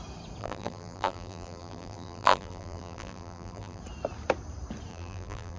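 Footsteps of a walker crossing a wooden footbridge: a handful of irregular knocks, the loudest about two and a half seconds in. A faint steady high trill of insects runs underneath.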